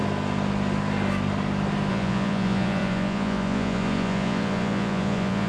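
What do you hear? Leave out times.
Ford GT75 garden tractor's three-cylinder diesel engine running steadily while it is driven.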